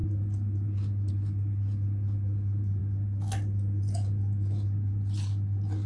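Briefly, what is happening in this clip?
Crisp crunching bites and chewing of raw chayote.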